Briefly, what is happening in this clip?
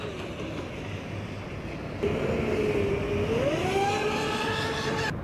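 Twin Sirius 1500kV brushless motors of an RC catamaran, each on 6S, whining as the boat runs on the water, their pitch rising and falling again and again as it accelerates and throttles back.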